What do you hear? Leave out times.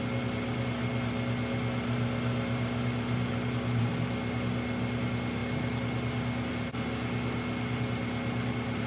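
Loud machinery running steadily at one constant pitch.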